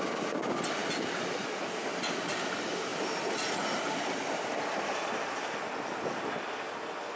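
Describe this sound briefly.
NS Sprinter Lighttrain electric multiple unit pulling away.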